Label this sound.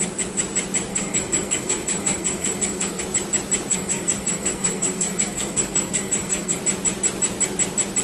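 3D pen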